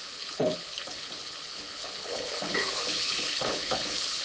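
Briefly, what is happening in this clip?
Sliced onions sizzling in hot oil and butter with cumin seeds while a wooden spatula stirs them, scraping and tapping the pot.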